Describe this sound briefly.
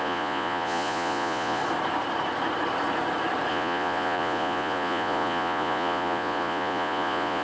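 An engine running steadily at idle.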